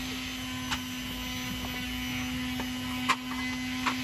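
Large wooden bowls being handled, knocking against each other three times with a short hollow ring, the loudest knock a little past the middle. Under it runs a steady machine hum.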